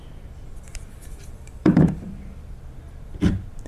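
Small plastic candle holders being handled and set down on a table: a few light clicks, a sharp knock just before two seconds in, and a softer knock near the end.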